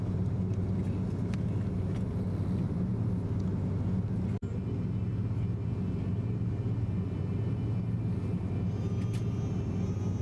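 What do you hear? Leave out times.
Cabin sound of an Airbus A330-300 with Rolls-Royce Trent 700 engines, heard from a window seat. The engines first run at low taxi power with a steady hum.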